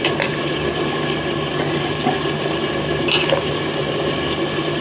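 Pot of khichdi water, with rice and moong dal, heating toward a boil: a steady bubbling hiss with a few small clicks, the sharpest about three seconds in.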